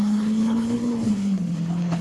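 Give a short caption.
Lamborghini Aventador Roadster's V12 engine pulling away at low revs.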